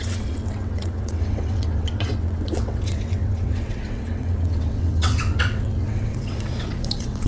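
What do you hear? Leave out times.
Close-up mukbang eating sounds.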